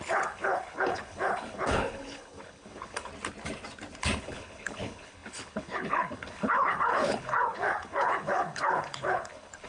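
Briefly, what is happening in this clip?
Month-old puppies whining and growling in repeated short bouts while gnawing raw meat and rib bones.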